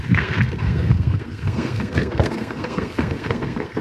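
Mountain bike rolling down a rocky dirt trail: tyre and wind rumble with scattered knocks and rattles as the bike goes over rocks, one sharper knock about halfway through.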